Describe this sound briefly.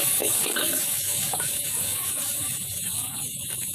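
Sliced garlic, shallots and chili sizzling in hot oil in a wok.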